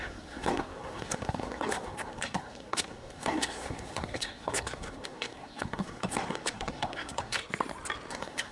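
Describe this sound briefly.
Tennis point being played on a hard court: racket strokes on the ball and ball bounces as sharp, irregular knocks, with footsteps on the court in between.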